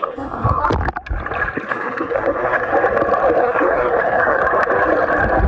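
Splashing as a camera goes under the surface of a swimming pool, then the steady, muffled rushing and gurgling of water heard with the microphone submerged.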